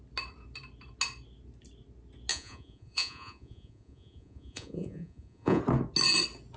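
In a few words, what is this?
spoon and bowl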